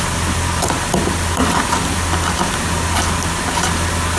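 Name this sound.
metal parts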